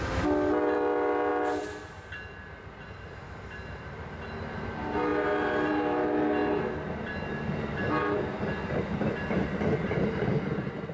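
Diesel locomotive air horn sounding two long blasts and a short one, over the rumble and rattle of a passing train.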